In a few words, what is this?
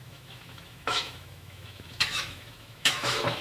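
spatula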